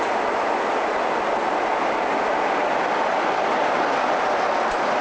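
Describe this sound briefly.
Class 47 diesel-electric locomotive and its Cargowaggon freight vans running through the station at speed: a steady rushing rumble of wagons rolling past on the rails.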